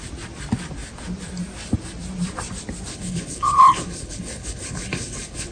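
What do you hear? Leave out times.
Silver Bengal cat giving two soft, short chirps.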